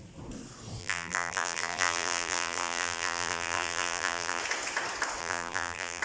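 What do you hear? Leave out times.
Audience applauding.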